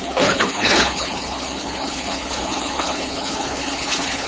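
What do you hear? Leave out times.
Steady low kitchen hum.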